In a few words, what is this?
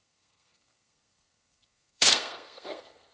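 shotgun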